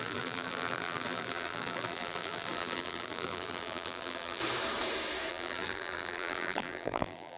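A motor vehicle running at speed, growing louder to a peak about three and a half seconds in and then fading away. A few short sharp knocks come near the end.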